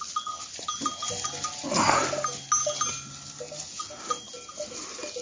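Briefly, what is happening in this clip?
Goat bells clinking on and off as the herd grazes.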